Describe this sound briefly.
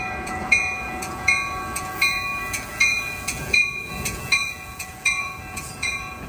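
Metra commuter train at the station, its rumble under a steady ringing.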